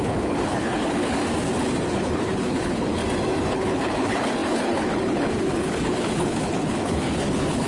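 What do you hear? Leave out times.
CSX autorack freight cars rolling past at close range: a steady, loud rumble and clatter of steel wheels on rail.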